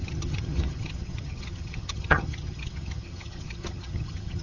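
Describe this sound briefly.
Wind rumbling on the microphone over open water.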